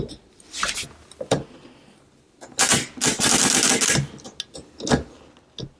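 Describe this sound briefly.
Antique brass pinwheel mechanical calculator worked by hand: faint clicks of the setting levers.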